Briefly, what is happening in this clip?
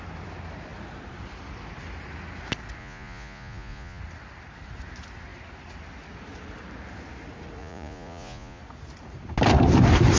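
A molded car floor carpet dragged across concrete and grass, a rough, steady scraping rustle.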